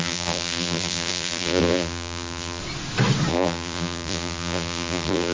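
Clothes rustling and shifting as someone rummages through a drawer of shirts by hand, with a few small knocks against the drawer's wood.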